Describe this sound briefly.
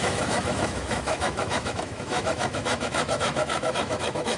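A hand saw cuts through the scooter's plastic rear mudguard in quick, even back-and-forth strokes, trimming it so it will fit.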